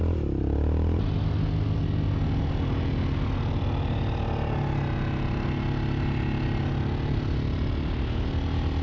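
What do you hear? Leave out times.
Off-road vehicle engine running hard while riding across sand dunes, with revs rising and falling under a steady rushing noise.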